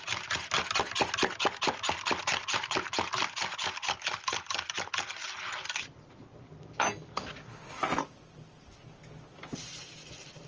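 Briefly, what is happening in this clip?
Wire whisk beating an egg-and-flour batter in an enamel bowl.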